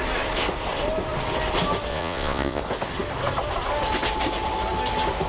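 Passenger train running at speed, heard from an open coach doorway: a steady rumble of wheels on rail with clicks over the rail joints, and a thin steady tone that steps higher about three and a half seconds in.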